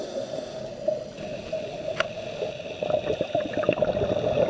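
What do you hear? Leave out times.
Underwater sound picked up through a camera's housing.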